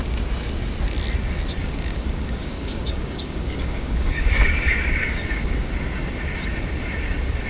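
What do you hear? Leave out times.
Steady low rumble of wind and water on the microphone of a kayak.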